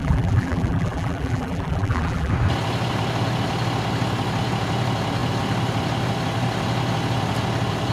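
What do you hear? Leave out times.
Emergency vehicles idling at the roadside.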